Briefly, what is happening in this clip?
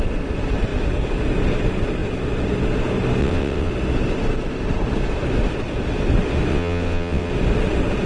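Vehicle engine running at a steady cruise, with road and wind noise.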